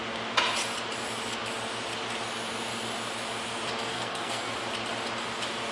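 Aerosol spray can hissing steadily as blue paint is sprayed onto the snowmobile's bare-metal tunnel, with a single short knock about half a second in.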